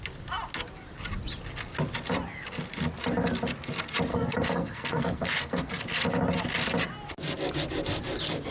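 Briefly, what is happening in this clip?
Hand strokes of a tool scraping and rubbing a weathered teak deck grating, cleaning grime and mould off the old wood.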